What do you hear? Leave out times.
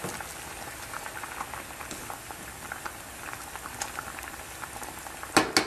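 Cranberries boiling hard in water in an enamel saucepan, a steady bubbling hiss as the berries are cooked down to pop them for homemade cranberry juice.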